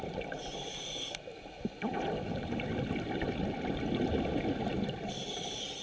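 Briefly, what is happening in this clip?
Scuba breathing heard underwater.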